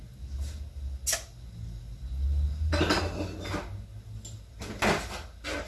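Kitchen handling noise: low thumps and a few scattered clicks and knocks, the sharpest about four and a half seconds in.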